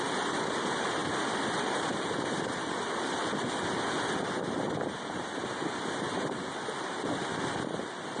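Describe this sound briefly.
Flood-swollen muddy water rushing and churning down the concrete steps of a fish ladder, a steady loud rush of water.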